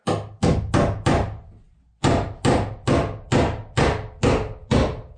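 A hammer driving nails into heavy wooden floor planks: four quick blows, a pause of about a second, then a steady run of about three blows a second.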